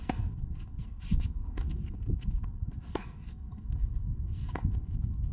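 Tennis rally on a hard court: several sharp pops of racket strings striking the ball, about every one and a half seconds, with shoes scuffing the court between hits. A steady low rumble of wind on the microphone runs underneath.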